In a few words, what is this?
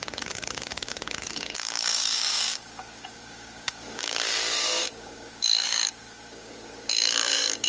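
spindle moulder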